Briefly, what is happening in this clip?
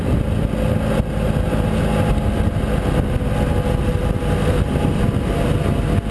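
Ural Gear Up sidecar motorcycle's air-cooled flat-twin engine running steadily at cruising speed, with wind and road noise at highway speed.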